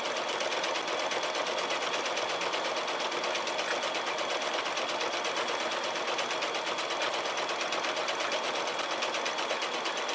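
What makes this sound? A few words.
sewing machine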